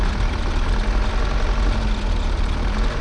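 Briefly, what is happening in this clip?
SsangYong Actyon Sports ute driving over a gravel riverbed: a steady engine drone under a heavy low rumble of tyres on stones.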